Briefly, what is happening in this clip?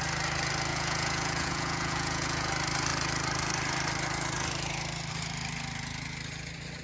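Engine of a WEIMA WM500 walk-behind tractor running steadily while ploughing.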